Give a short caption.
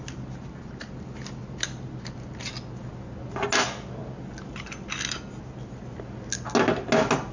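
Small metal clicks and clinks as the stainless steel parts of a US Sankey keg coupler are handled and worked apart.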